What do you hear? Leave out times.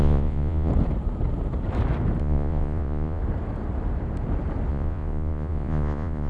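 Wind buffeting the microphone on the open deck of a bulk carrier under way.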